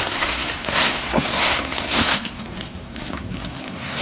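Footsteps crunching through dry leaf litter on a forest floor, a few crunching steps in the first half, then quieter for the last couple of seconds.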